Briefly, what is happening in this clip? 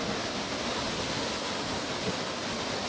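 Large waterfall pouring over rock: a loud, steady rush of falling water.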